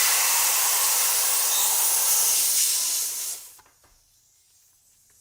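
Loud hiss of air rushing out through a scooter tire's open valve stem with the valve core removed, just after the air chuck comes off. It holds steady, then fades and stops a little over three seconds in.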